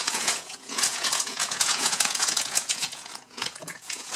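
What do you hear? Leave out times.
Foil-lined crisp packet rustling and crackling as a hand rummages inside it among the ridged crisps.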